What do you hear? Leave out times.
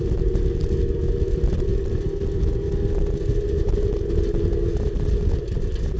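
Mazda MX-5 race car's four-cylinder engine running hard at high revs, heard from inside the open cockpit over a heavy low rumble of wind and road noise.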